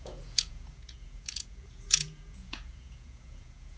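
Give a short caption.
Lego Technic plastic parts clicking as they are handled and fitted together: gears slid onto axles and axles pushed through a beam. A handful of short, sharp clicks come separately, with pauses between.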